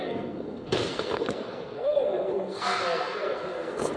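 Two sharp knocks of boards on a concrete floor, about a second and one and a half seconds in, followed by a short rush near the three-second mark, over distant voices echoing in a large hall.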